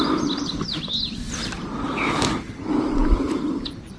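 Birds chirping with short, quick calls, over soft rustling as trotline cord is pulled in by hand and piled up.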